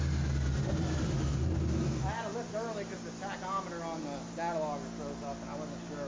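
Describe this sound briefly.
The twin-turbocharged 5.2-litre Predator V8 of a 2020 Shelby GT500 revving hard on a chassis dyno at higher boost, in several full-throttle pulls. Its pitch climbs each time with a thin high whine rising alongside.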